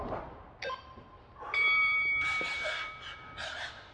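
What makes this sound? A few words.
timer, breathing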